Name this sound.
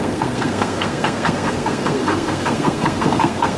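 paintbrush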